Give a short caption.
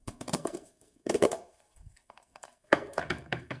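Tools and metal parts being handled on a workbench.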